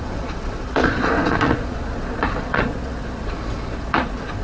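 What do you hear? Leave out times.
Baking tray set down on a glass cooker top and handled: a string of about seven sharp knocks and clatters at uneven spacing.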